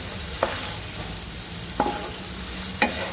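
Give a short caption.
Chopped onions frying in oil in a nonstick pan, a steady sizzle.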